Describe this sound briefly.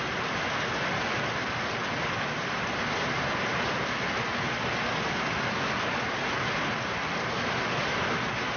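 Heavy hailstorm downpour: rain and hail falling densely and steadily, an unbroken loud hiss that does not let up.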